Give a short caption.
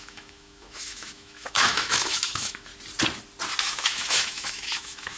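Unpacking a plastic tool carrying case on a wooden workbench: the hard case knocked and set down with a few sharp thunks, between spells of paper and plastic rustling and crinkling.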